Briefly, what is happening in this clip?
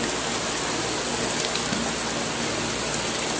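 Omelette batter of egg and diced potato frying gently in oil in a nonstick pan over a low flame: a soft, steady sizzle.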